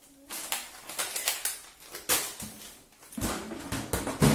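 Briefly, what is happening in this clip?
Shopping items and plastic containers being handled and set down by a kitchen cabinet.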